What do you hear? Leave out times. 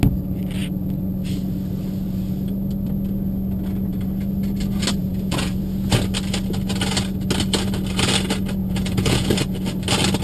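Interior of a parked car with the engine running.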